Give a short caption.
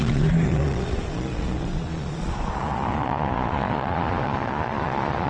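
Street traffic.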